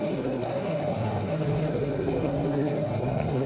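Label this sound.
car engine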